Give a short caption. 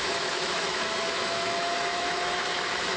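Comet vertical milling machine's head running with its spindle turning.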